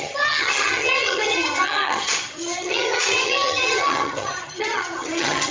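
Several children's voices talking and calling out at once, a steady overlapping chatter.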